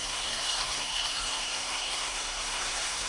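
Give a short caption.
Cordless drill spinning a scrub-brush pad against wet boat carpet lathered with shaving cream.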